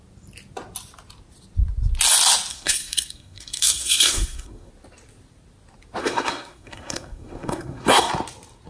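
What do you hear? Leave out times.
Glitter, sequins and sprinkles shaken and tapped out of small plastic containers onto slime, with scattered rattling, rustling and clicking.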